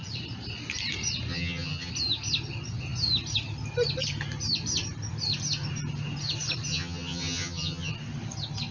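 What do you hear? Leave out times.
Backyard chickens clucking and birds chirping.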